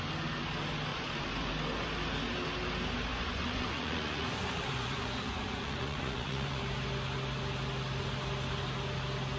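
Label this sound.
garbage truck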